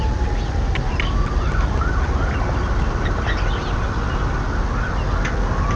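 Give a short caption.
A faint siren wailing.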